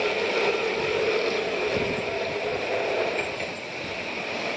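Bombay BEST electric tram running along street rails, a steady mechanical running sound that dips briefly near the end.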